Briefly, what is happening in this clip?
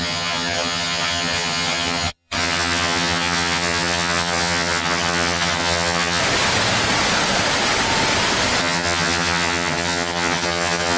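Creek water cascading over boulders, a steady rushing hiss.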